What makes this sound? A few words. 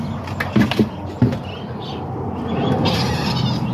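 goat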